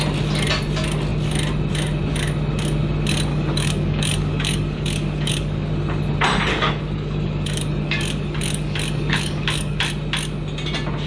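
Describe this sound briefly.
Ratchet load binder on a chain tie-down clicking rapidly as it is worked loose to release the tram from the trailer, with two longer rattles, over a steadily idling engine.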